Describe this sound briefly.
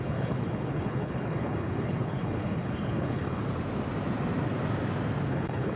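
Dense motorbike and car traffic in slow congestion, heard from a moving motorbike: a steady drone of engines and road noise.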